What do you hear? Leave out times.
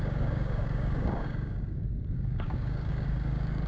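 A vehicle's engine runs steadily while moving along the road, a low hum mixed with road and wind noise.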